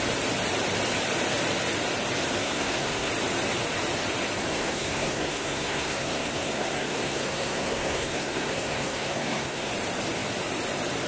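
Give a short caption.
Heavy rain pouring steadily, a dense even hiss of drops on the ground and puddles.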